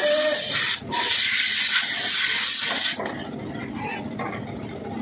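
Compressed-air solvent spray gun hissing as it blasts cleaning fluid onto an engine part over a metal basin: one short burst, a brief break, then a longer burst that stops about two and a half seconds in.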